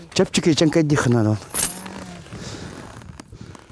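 A man's voice for about a second, then a single sharp metallic clink with a high ringing as a steel animal trap is handled.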